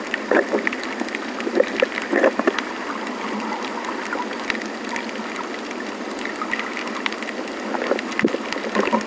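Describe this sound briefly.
Muffled underwater sound picked up through a waterproof camera housing: a steady wash of moving water with irregular clicks and crackles throughout, a few sharper knocks standing out.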